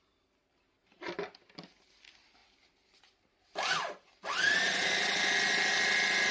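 Revo Model DA portable bag closer sewing a woven sack: a few light handling knocks, a brief burst of the motor about three and a half seconds in, then the motor whining up to speed and running steadily as it chain-stitches across the bag.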